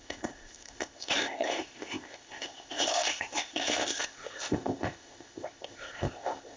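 Clear plastic shrink-wrap being torn and peeled off a trading-card hobby box, in short crinkling, ripping bursts with a few small clicks, the busiest stretch about two and a half to four seconds in.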